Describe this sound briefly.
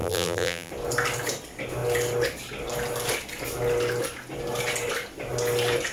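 Electrolux top-loading washing machine in its wash agitation, churning a heavy king-size blanket in a drum filled to the extra-high water level.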